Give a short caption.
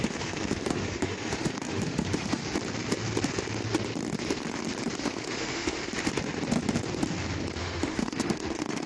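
Fireworks display.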